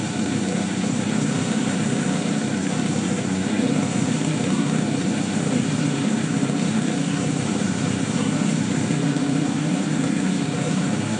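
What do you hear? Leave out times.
Generator and air compressor that charge an air cannon, running with a steady, unchanging hum.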